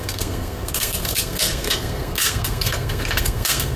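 An adhesive sticker being peeled off a laptop motherboard: a run of irregular sharp crackles and snaps, over a low steady hum.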